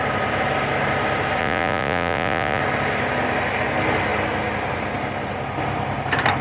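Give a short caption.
Komatsu PC120-5 hydraulic excavator's diesel engine running under working load as the machine digs and swings.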